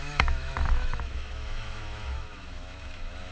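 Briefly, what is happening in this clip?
Scooter engine revving up and down as it rides over rough trail ground.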